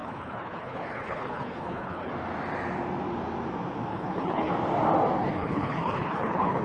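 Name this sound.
road traffic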